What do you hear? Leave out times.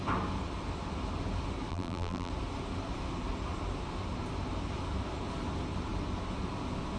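Heavy demolition excavators running, a steady low diesel rumble muffled through office window glass.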